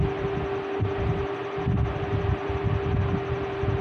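A marker writing on chart paper, with faint irregular low knocks from the strokes, over a steady hum.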